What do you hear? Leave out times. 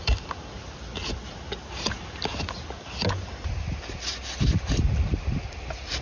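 Knife cutting and scraping the skin off a raw sheep's head on a wooden cutting board, as the skin is pulled back by hand. Soft rubbing and cutting sounds, with scattered sharp clicks and knocks.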